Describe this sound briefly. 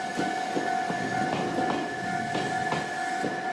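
A four-car Iyo Railway electric train arrives, wheels clacking over the rail joints.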